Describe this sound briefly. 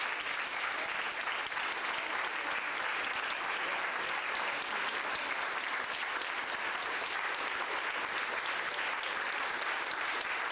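Theatre audience applauding: a long, steady round of clapping.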